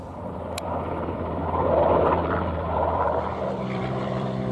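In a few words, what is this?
aircraft engine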